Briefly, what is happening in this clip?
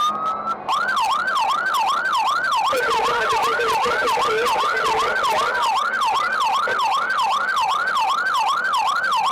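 Fire engine's siren sounding on an emergency run.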